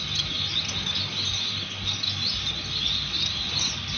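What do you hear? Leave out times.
Many caged finches, zebra finches among them, chirping together in a dense, unbroken chorus of short high calls, over a low steady hum.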